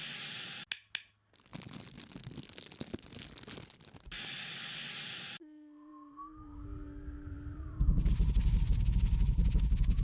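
Sound-collage soundtrack: loud bursts of hissing noise that cut in and out abruptly, then a quieter stretch of steady low hum tones with a thin tone wavering up and down, then a loud, dense rushing noise with a heavy low rumble over the last few seconds that stops suddenly.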